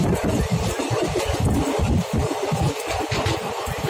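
Wind buffeting a phone microphone: a gusty low rumble that keeps cutting in and out.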